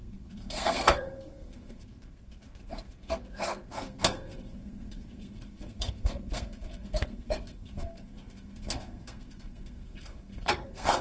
wood stove damper 01
I mess around with the damper on a wood stove as it burns. You can hear it heating up in the background.
scratch, metal, flame, bang, stove, fireplace, burn, pull, heat, fire, flames, burning